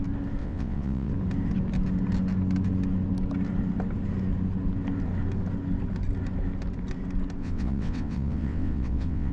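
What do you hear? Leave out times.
Mountain bike ridden over a dry dirt trail: tyres rolling on dirt and roots, with many sharp knocks and rattles from the bike over bumps, over a steady low buzz.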